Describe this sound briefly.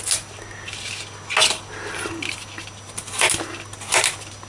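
Kitchen knife dicing hard coconut meat on a plastic cutting board.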